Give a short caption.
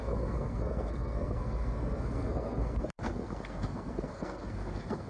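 Wind buffeting the microphone on a sailboat motoring through open water.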